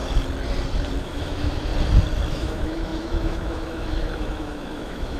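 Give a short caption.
Electric bike riding along, its motor whining faintly, the pitch rising and falling with speed. Under it run a steady rumble of tyres on rough tarmac and wind buffeting the microphone.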